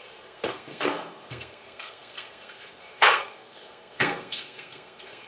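Metal tools and parts being handled and set down: about six sharp metallic clinks and clanks, the loudest about two and a half seconds in.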